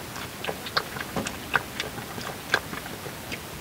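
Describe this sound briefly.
An American badger feeding with its muzzle in a plastic bowl.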